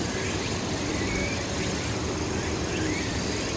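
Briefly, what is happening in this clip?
Steady outdoor ambience: a constant hiss of insects, with faint distant voices and a few faint short chirps.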